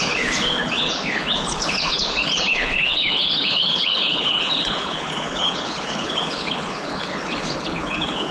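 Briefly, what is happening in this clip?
Several Eurasian blackcaps singing at once: a fast, varied warbling of short chirps and glides that overlap almost without a break.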